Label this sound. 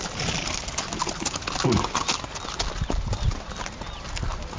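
horse hooves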